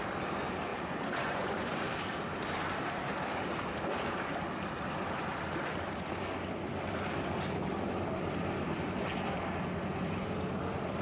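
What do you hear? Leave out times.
Waterfront ambience: a steady rush of wind on the microphone and lapping water.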